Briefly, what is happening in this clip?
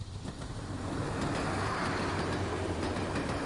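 A train passing by.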